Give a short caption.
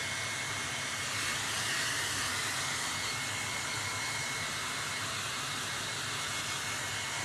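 Handheld hair dryer blowing steadily with a thin, steady high whine over the airflow. It is drying freshly sprayed clear leather lacquer.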